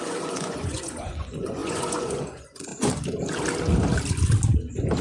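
Electrolux LT15F 15 kg top-loading washing machine agitating a load: water sloshing and churning in the tub in surges, with short breaks between strokes.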